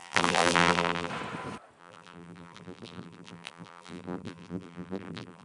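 Mortar firing: one loud blast less than half a second in as the round leaves the tube, dying away over about a second and a half.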